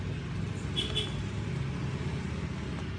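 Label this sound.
road traffic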